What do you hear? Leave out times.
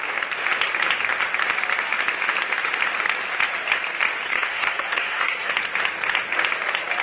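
Stadium crowd applauding: dense, steady clapping from many spectators in the stands.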